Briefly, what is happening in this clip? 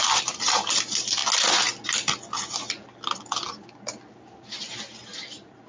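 A baseball card pack's foil wrapper being torn open and crinkled.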